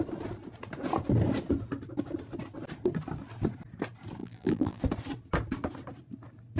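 Parcel packaging torn open by hand: a busy run of rustles, crinkles and rips.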